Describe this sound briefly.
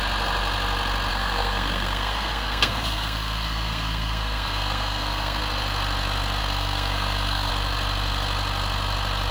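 Swaraj XM tractor's diesel engine running hard under load, pulling a fully loaded sand trailer through deep sand.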